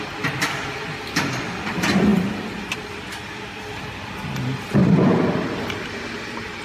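Clicks and knocks of metal parts being handled as the chuck on a laser marker's rotary attachment is adjusted by hand, with a heavier bump about one and a half seconds in and the loudest knock about four and a half seconds in.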